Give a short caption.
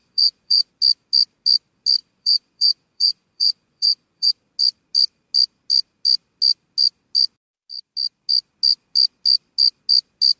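Cricket chirping.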